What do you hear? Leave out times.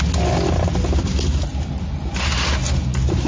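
Eating noises: chewing and mouth sounds with scattered clicks and rustles, over a steady low hum in a car's cabin.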